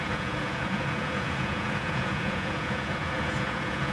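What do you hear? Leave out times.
Interior of a JR Central 313-series electric train standing at a station, its air conditioning running loudly and steadily.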